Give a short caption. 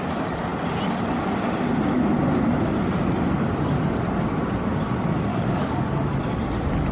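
A Bolliger & Mabillard inverted roller coaster train running through its course, heard off-ride as a steady rumble.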